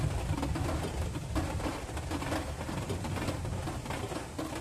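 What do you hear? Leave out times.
Rain falling steadily: a dense hiss with many small drop ticks.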